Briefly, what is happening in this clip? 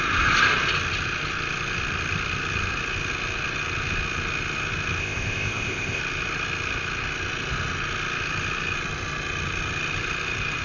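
Motorcycle engine running at road speed, its note shifting gently with the throttle, under steady wind rush on the microphone.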